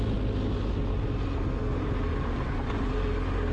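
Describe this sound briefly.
BMW R 1250 GS Adventure's boxer-twin engine running steadily at low road speed, its pitch rising and falling a few times with the throttle, with wind on the microphone.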